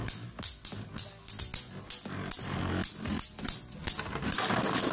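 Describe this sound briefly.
Two Beyblade Burst spinning tops clashing in a plastic stadium: a run of sharp, irregular clacks as they strike each other and the stadium wall.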